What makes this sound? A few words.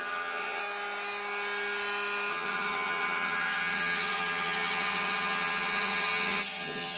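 CNC router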